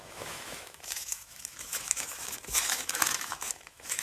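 Crinkling, crunching rustle of debris being crushed or handled, building about half a second in with quick crackles and a louder stretch about two and a half seconds in.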